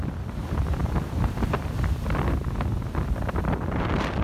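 Strong tropical-storm wind buffeting the microphone over rough surf, with waves breaking and washing against shoreline rocks. A louder rushing surge comes about four seconds in.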